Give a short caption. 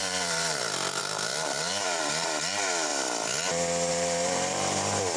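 Stihl MS 381 two-stroke chainsaw running hard as it rips lengthwise through a large red meranti log, the engine note dipping and rising over and over as the chain bogs and frees in the cut.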